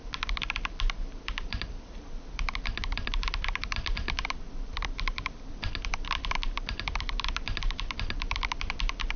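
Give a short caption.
Fast typing on a custom 60% mechanical keyboard, a KUIH60 aluminium case with KTT Matcha tactile switches, a polycarbonate plate with Poron foam and tall SA-profile double-shot keycaps.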